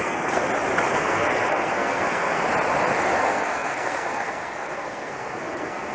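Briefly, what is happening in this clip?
Ocean surf: waves breaking and washing up a sandy beach as a steady rush that swells and ebbs.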